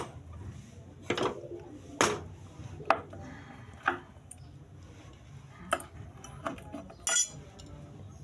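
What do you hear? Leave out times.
Metal utensil clinking and knocking against an aluminium pressure cooker pot: about a dozen sharp, irregularly spaced strikes.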